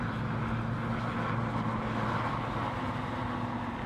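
The 1965 Corvair Crown's mid-mounted 283 cubic inch V8 running at a steady engine speed while the car drives along.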